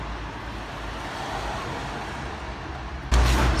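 Steady background noise, an even hiss over a faint low hum, with nothing sudden in it. A stronger low rumble comes in near the end, just as talking starts.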